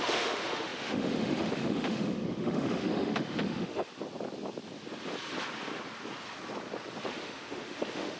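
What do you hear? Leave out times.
Wind buffeting the microphone over water rushing along the hull of a sailboat under way, a steady noise that surges and eases.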